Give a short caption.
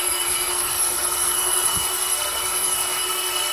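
Milling machine spindle turning a twist drill that is boring into a stainless steel hammer head.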